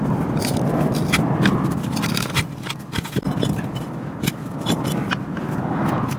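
Hand auger drill bit turned by a wooden T-handle, boring into a log: a steady scraping of the bit cutting wood, broken by many sharp clicks and cracks.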